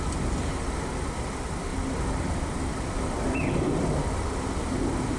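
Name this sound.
outdoor ambience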